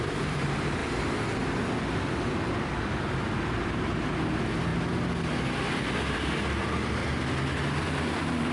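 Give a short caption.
HTM Siemens Avenio low-floor tram approaching along grassed track over steady road traffic noise.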